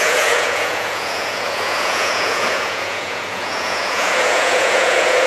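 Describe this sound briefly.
Brushless electric motors of 1/8-scale off-road RC buggies, Tekno EB48s among them, whining up and down in pitch with the throttle over the hiss of tyres on dirt.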